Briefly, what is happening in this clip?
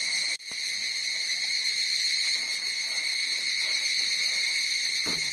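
Insects calling in a steady, shrill drone.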